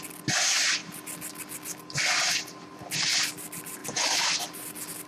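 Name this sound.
dough mixing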